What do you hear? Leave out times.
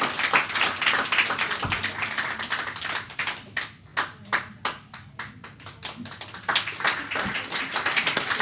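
Audience clapping, many sharp hand claps at once.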